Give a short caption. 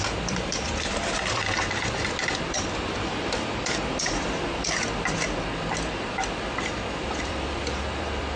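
Hot coconut oil in a non-stick frying pan crackling and spitting as pancake batter is poured in: irregular sharp pops over a faint steady low hum.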